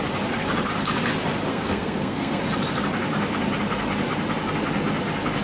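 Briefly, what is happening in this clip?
Beauceron panting steadily.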